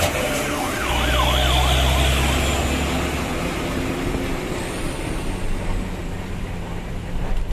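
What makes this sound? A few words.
truck horn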